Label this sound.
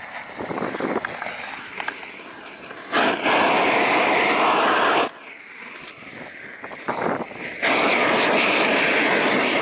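gas torch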